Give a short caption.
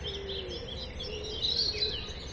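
Several songbirds singing in the early-morning dawn chorus, with overlapping short whistled and chirping phrases.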